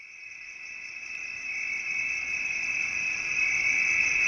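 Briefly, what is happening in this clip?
Steady chorus of chirping insects with a fast pulsing trill, fading in from silence and growing louder.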